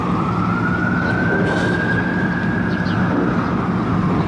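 A distant siren wailing: one long tone that slowly rises over the first two seconds, holds, then sinks a little near the end, over a steady low hum.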